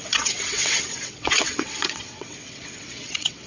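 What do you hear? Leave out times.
A baby macaque and a rabbit biting and tearing fresh leafy stems.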